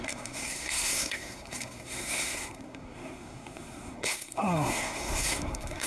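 Rifle action clicking and rattling as the gun is worked, then one sharp shot about three and a half seconds in.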